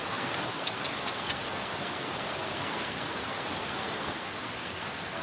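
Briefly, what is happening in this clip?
Steady rushing noise.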